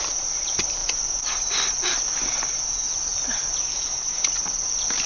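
Insects drone in a steady high tone, with scattered short knocks and scrapes of a machete blade digging into dry soil.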